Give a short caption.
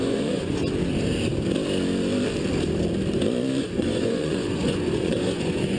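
Dirt bike engine being ridden along a trail, revving up and down continuously as the throttle is worked, its pitch rising and falling.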